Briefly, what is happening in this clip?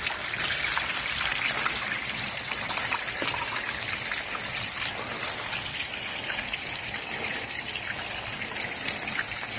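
A small mountain stream trickling and splashing down between rocks, a steady hiss of running water, with a few brief sharp clicks scattered through it.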